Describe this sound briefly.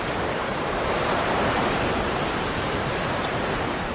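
Sea water rushing and sloshing around an action camera held underwater in shallow surf, sped up to double speed.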